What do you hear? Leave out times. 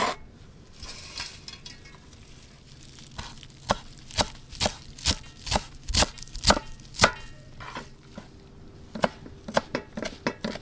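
A kitchen knife chopping a pile of fresh leafy herbs on a wooden cutting board: quick, irregular knocks of the blade on the board.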